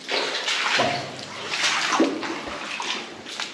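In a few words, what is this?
footsteps in water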